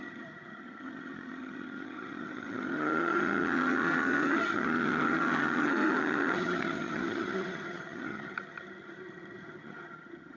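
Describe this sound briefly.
Dirt bike engine running while being ridden.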